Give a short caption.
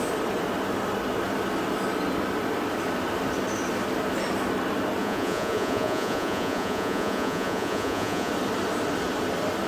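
Steady loud roar of a bronze melting furnace's burner.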